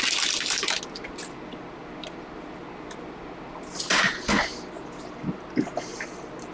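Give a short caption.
A stack of trading cards being shuffled by hand, the cards sliding and slapping against each other in two long crackly stretches.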